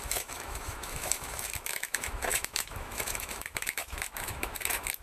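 Bubble wrap and plastic packing crinkling and crackling, with many small quick clicks, as hands pull and twist at a tightly taped parcel.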